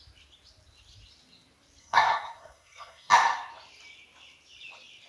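Two loud, short animal calls about a second apart, each starting sharply and fading quickly, over faint chirping of small birds.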